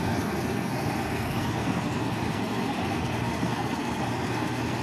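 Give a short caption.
Elevator-type maize thresher running steadily: a loud, continuous mechanical din with an engine hum underneath, holding the same level throughout.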